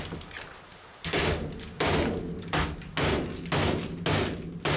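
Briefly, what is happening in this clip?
Sharp metallic knocks and clanks as the sheet-metal frame and aluminum strip of a large LCD monitor are pried at and banged loose.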